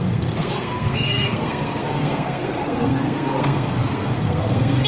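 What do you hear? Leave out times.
Busy market street: many people's voices over motorcycle and other vehicle engines running.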